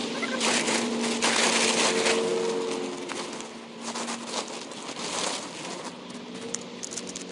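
Rustling and crinkling of camping gear being handled while a camp is set up, with a sharper crackle about one and a half seconds in. A few faint steady low tones run underneath.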